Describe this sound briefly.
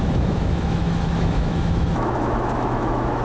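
Porsche 911 GT3 RS's naturally aspirated flat-six engine accelerating hard, its note climbing in pitch through the gears.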